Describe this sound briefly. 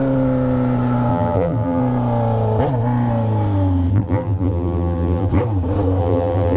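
Yamaha XJ6's 600 cc inline-four running through a straight 3-inch exhaust pipe with no muffler, on the move. The engine note falls in steps as the bike slows through several downshifts, each marked by a brief jump in pitch.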